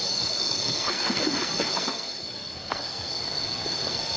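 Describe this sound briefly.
Water sloshing and splashing around a kayak as it is manoeuvred in shallow water.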